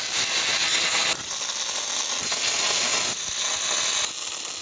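MIG welding arc from a Fronius TransSteel 4000, crackling and sizzling steadily, its tone shifting a few times as the weld goes on.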